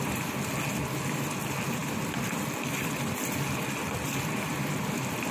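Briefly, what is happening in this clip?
Sauce with chicken feet bubbling steadily in a wok, with scattered sharp pops and clicks.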